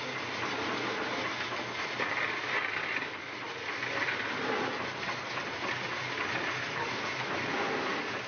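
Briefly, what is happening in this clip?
Steam hissing as it is let into a coal-fired steam tug's cold engine to warm the cast iron up before running, over a steady low mechanical hum.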